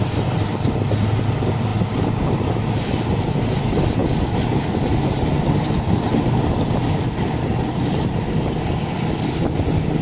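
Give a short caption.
A diesel-hauled passenger train pulling away and picking up speed, heard from an open coach window.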